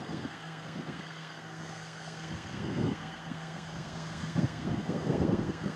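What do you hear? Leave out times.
Diesel engine of harvest machinery running at a steady pitch, with gusts of wind buffeting the microphone now and then.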